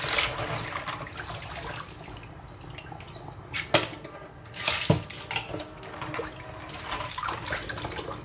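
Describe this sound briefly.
Raw clams being scrubbed by hand in a bowl of water in a stainless steel sink: water sloshing and splashing as the shells rub and knock together.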